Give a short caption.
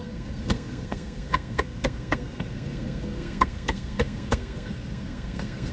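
A cleaver chopping meat on a wooden chopping block.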